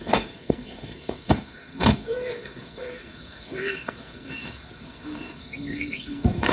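A hand tool chopping, a few sharp strikes with the loudest a little over one and a half seconds in, then the strikes stop. Faint short calls follow, over a steady insect buzz.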